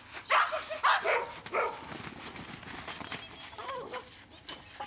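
Small dog barking in short, sharp yaps: four in quick succession in the first two seconds, then a fainter one about four seconds in.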